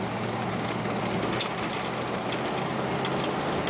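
Cadillac 472 cubic-inch big-block V8 running at a steady cruise, heard from inside the cabin with road noise. A few sharp clicks come through during the drive.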